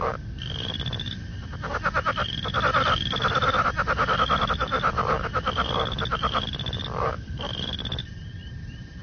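Southern leopard frogs calling: rapid pulsed croaks in runs of about a second, one after another. Behind them a short rising high peep repeats about once a second.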